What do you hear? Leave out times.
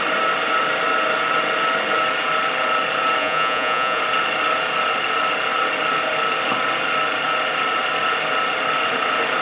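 Small vertical mill head running at its lowest spindle speed, 420 RPM, while a reamer is hand-fed through the piston valve's drive-pin hole: a steady machine hum with several fixed pitches.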